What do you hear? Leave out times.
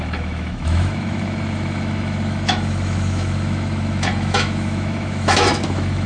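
Wacker Neuson 38Z3 mini excavator's diesel engine idling steadily.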